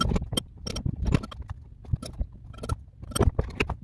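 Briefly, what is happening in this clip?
Paperback book being handled and its pages turned.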